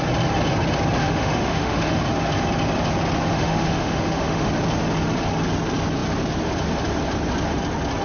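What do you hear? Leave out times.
British Rail Class 50 diesel locomotive's English Electric 16-cylinder engine running as the locomotive moves slowly along the line.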